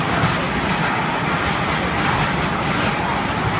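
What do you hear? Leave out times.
Amusement-park elephant kiddie train ride running round its track: the steady rolling noise of its cars and wheels.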